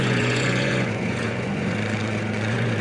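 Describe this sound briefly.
Several demolition derby compact car engines revving up and down over and over, more than one running at once.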